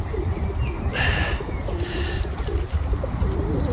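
Feral pigeons cooing, low warbling coos overlapping one another, over a steady low rumble. A brief rushing burst of noise comes about a second in.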